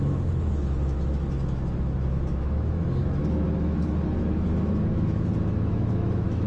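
Mercedes-Benz O530 Citaro city bus under way, heard from inside the passenger cabin: its OM 906 hLA six-cylinder diesel running as a steady low drone.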